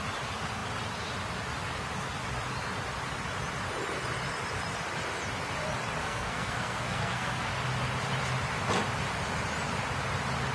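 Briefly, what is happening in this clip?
Steady road traffic noise.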